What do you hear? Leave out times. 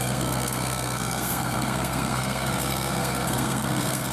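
Landini tractor's Perkins 4.1-litre four-cylinder diesel engine running steadily under load while pulling a rotary tiller through dry soil.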